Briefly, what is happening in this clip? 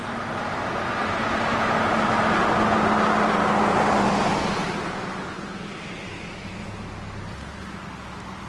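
A road vehicle driving past.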